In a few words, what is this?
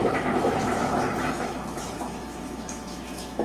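pouring liquid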